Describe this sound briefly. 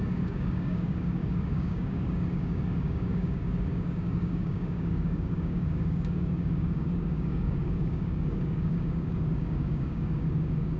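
Steady cabin drone of an Airbus A319 taxiing slowly at low engine power, heard inside the cabin over the wing: an even low rumble with a steady low hum through it.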